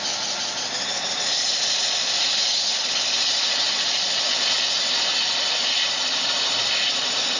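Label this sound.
wood lathe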